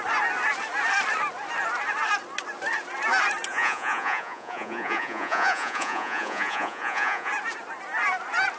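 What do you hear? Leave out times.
A large flock of wild geese calling in flight, many overlapping honks and yelps in a constant chatter.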